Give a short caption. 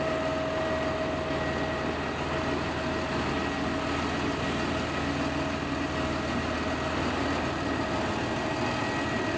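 Fendt 936 Vario tractor's six-cylinder diesel idling steadily, with a steady high whine over the engine note.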